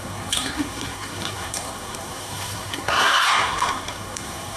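A man eating fruit salad: quiet chewing and a few light clicks of a metal spoon against a plastic bowl, then a louder scrape lasting about half a second a little after three seconds in, as the spoon scoops through the bowl.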